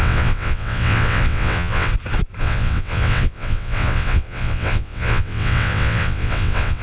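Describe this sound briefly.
Heavy wind buffeting on the microphone over the rush and spray of water under a slalom windsurf board planing at speed, broken by frequent brief dropouts.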